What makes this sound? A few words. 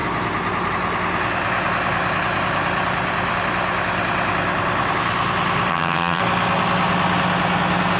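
tractor engine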